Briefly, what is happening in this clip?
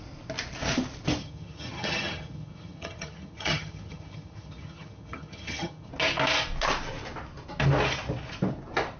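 Handling noise from opening a sealed hockey card box: scattered clicks, taps and rustles of cardboard and plastic packaging.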